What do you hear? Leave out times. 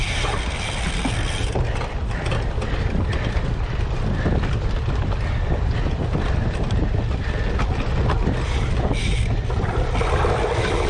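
Wind buffeting the microphone of a cyclocross bike at race speed, with the bike's mechanical rattle underneath.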